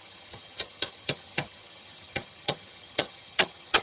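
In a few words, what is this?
clicks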